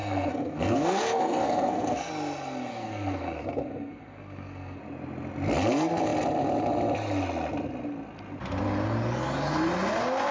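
Toyota A90 Supra exhaust through an HKS Hi-Power cat-back, revved sharply twice from idle, about half a second in and again about five and a half seconds in, the note falling back slowly after each rev. Near the end the car pulls away under acceleration, the exhaust note rising in pitch before easing off.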